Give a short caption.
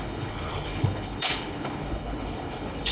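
Steel spoon and metal cookware clinking a few times, short sharp knocks with quiet between them.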